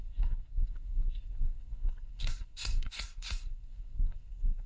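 Footsteps thudding at a steady walking or jogging pace, about two and a half a second, jolting the body-worn camera. In the middle come three sharp airsoft gun shots about half a second apart.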